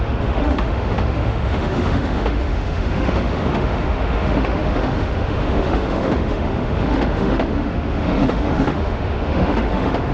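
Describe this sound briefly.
Freight train of autorack cars passing close by at speed: a steady rumble of steel wheels on the rails, with occasional clacks.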